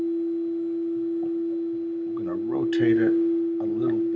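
A steady, unchanging single-pitched hum runs throughout. A man's voice says a few indistinct words about halfway through and again near the end.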